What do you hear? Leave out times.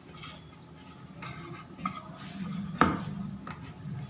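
Metal clinks from a knife and hand against a stainless steel plate as pieces of barfi are cut and lifted.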